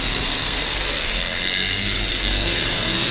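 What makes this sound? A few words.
motorcycle engine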